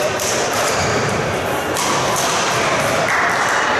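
Badminton rally: sharp hits of rackets on the shuttlecock and footfalls on the court, spaced about half a second to a second apart, over a murmur of voices in a large hall.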